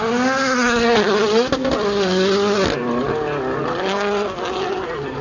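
Ford Fiesta WRC rally car's turbocharged 1.6-litre four-cylinder engine revving hard, its pitch sweeping up and dropping again several times as it shifts and brakes. There are a couple of sharp cracks about one and a half seconds in.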